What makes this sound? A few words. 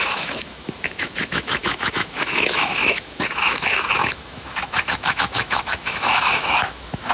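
eyeshadow crushing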